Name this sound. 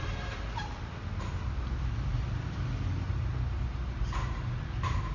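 footsteps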